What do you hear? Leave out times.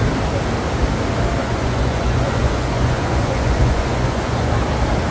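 Steady rush of water from a FlowRider sheet wave machine: a thin, fast sheet of water pumped up and over the padded ride surface, with no break or change in level.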